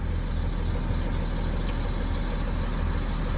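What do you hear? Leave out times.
2012 BMW X5 diesel idling, heard from inside the cabin as a steady low hum.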